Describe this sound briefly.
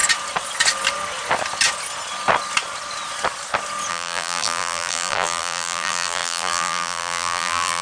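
Scattered sharp clicks and knocks of plywood pieces being handled and set down on a plywood workbench top, at irregular intervals over a faint steady high tone.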